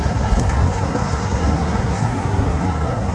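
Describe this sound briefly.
Steady outdoor street noise: a low traffic rumble.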